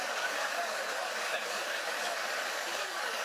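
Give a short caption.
Steady hubbub of a crowd in a hall: many indistinct voices talking under an even hiss, with no single voice standing out.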